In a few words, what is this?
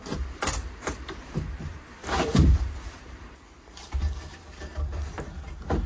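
knocking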